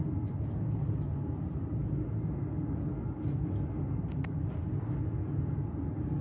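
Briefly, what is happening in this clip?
Parsennbahn funicular car running down its track: a steady low rumble and hum of the car on the rails, with occasional sharp clicks and knocks.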